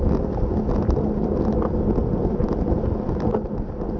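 Wind rushing over the microphone of a camera riding along on a racing bicycle at speed, with steady road rumble and scattered light rattling clicks.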